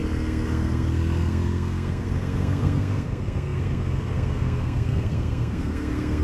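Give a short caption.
Yamaha motorcycle's engine heard from the rider's seat while riding on the open road, its pitch rising and falling repeatedly with the throttle and gears, over steady wind rush on the microphone.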